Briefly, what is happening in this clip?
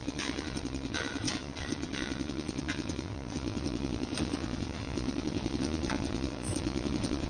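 PVC patch-making machinery running: a steady, rapidly pulsing mechanical drone with scattered clicks and clacks.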